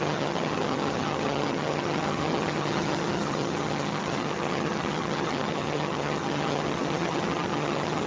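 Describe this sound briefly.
Mediterranean surf breaking and washing over a rocky shore: a steady, unbroken rushing of waves with no distinct lulls.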